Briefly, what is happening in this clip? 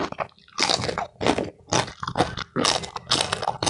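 Close-miked chewing and crunching while eating spicy chicken necks by hand: a dense, irregular run of crackly mouth clicks and crunches.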